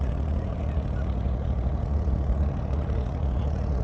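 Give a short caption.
Truck engine running with a steady low rumble, heard from on board a ride pulling riders out over a farm field.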